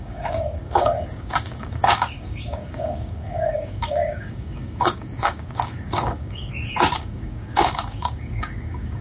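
Sharp clicks and taps from a caged spotted dove moving about in its wire cage, about a dozen in irregular clusters, with a few faint, short low notes from the bird in the first half.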